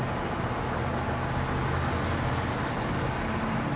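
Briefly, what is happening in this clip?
Steady tyre and road noise heard inside an electric Tesla's cabin at about 54 mph on the highway.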